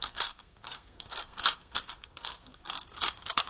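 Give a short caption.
A 5x5x5 Rubik's cube being turned rapidly by hand.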